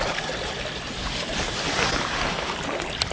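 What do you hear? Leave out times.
Sea water lapping and washing against rocks, with wind on the microphone, as a steady rushing noise.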